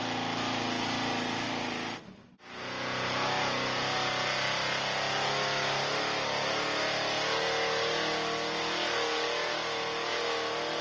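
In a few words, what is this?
truck engine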